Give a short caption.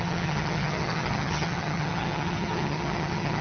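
Indoor rental go-kart running with a steady low drone, slowing from track speed into the pit lane.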